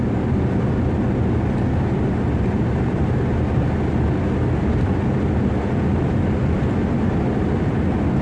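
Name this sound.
car interior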